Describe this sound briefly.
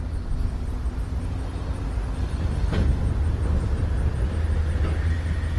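Several Kansas City Southern diesel-electric locomotives heading a freight train pass close by: a loud, steady low engine rumble mixed with the noise of wheels on rail.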